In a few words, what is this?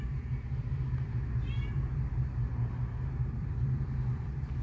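cat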